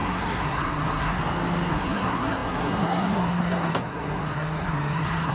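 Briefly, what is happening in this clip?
1987 John Deere 70 excavator's diesel engine running while the boom and arm are worked hydraulically, its note shifting with the load.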